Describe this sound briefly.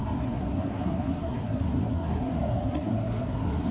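Singapore MRT train running with a steady low rumble and a faint whine that slowly falls in pitch.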